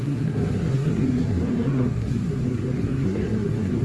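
A loud, steady low rumble with nothing above it in pitch, like a running engine heard close.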